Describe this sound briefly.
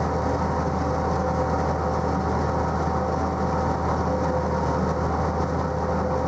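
Wakely 1240 mobile roller mill crimping maize, driven by the hitched tractor: a loud, even mechanical drone with a few steady whining tones over a low hum.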